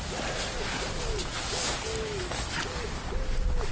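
Pigeons cooing: a run of soft, short coos repeating a few times a second, with a little rustling of a padded jacket being handled.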